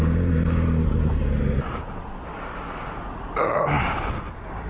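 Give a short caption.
Sport motorcycle engine holding steady revs under way.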